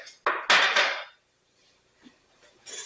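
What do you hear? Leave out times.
A kitchen knife and metal dishes clinking and clattering. There is a sharp knock.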